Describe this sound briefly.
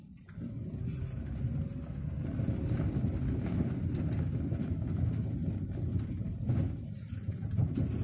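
Car driving along a rough dirt track, heard from inside the cabin.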